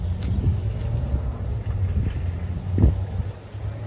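Low, gusting wind rumble on the microphone, with one brief thump about three seconds in.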